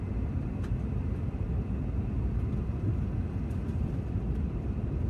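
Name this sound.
jet airliner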